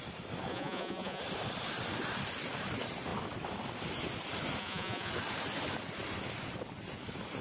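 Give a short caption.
Small sea waves washing in over a sandy shallow shore, the foaming water hissing, with wind buffeting the microphone in a steady low rumble.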